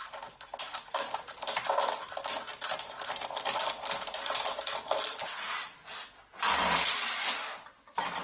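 Fast, irregular clicking and rattling of small metal parts as the clamping handles are screwed down onto T-bolts to fix an aluminium router-table fence. About six and a half seconds in there is a brief louder scrape as the fence is moved on the table top.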